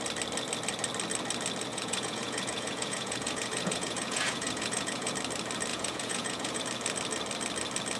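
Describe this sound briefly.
Atlas 618 bench lathe running steadily under its motor and belt drive, the four-jaw chuck spinning on the spindle.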